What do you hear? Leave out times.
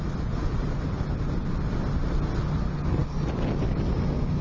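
Yamaha Drag Star 650's V-twin engine running steadily at highway cruising speed, with wind buffeting the microphone. The bike has a newly replaced pulse coil (ignition pickup coil).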